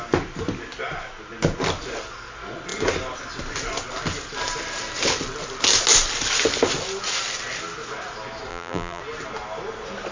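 Plastic shrink-wrap being torn and peeled off a cardboard trading-card box, crackling and crinkling in irregular bursts, loudest about six seconds in.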